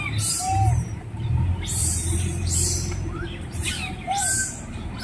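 Two short animal calls that rise and fall in pitch, one near the start and another about four seconds in. Under them runs a low steady hum, broken by short bursts of high hiss.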